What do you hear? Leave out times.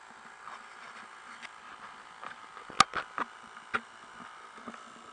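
50-year-old Johnson 2 hp Seahorse two-stroke outboard motor running at a steady speed, driving a canoe across choppy water.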